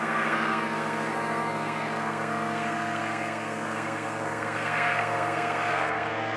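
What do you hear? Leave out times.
Powered paraglider (paramotor) engine and propeller droning steadily overhead, swelling slightly now and then.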